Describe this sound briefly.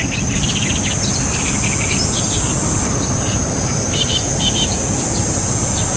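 Insects trilling steadily at a high pitch, with short rapid chirping trains coming and going over it and a low steady rumble underneath.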